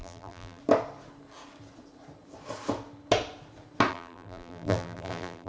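Handling noise on a tabletop: several sharp clacks and a few dull thumps as cards and a black hinged presentation box with a card inside are moved and the box lid is shut.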